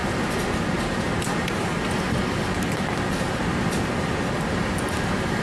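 Steady room hum with a few faint clicks and taps from a hand leather punch being worked on a Velcro strap.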